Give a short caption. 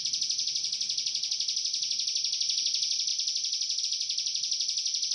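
Prinia (prenjak) singing.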